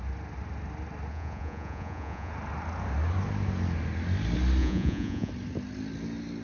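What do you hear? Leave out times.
A motor vehicle passing by.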